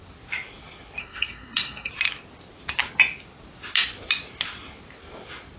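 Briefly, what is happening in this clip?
Metal spoon clinking against a glass jar and a ceramic bowl while serving chili garlic oil: a scatter of short, sharp clinks.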